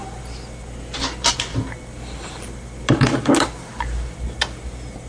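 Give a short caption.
Plastic LEGO pieces clicking and knocking on a wooden tabletop as they are handled and set down.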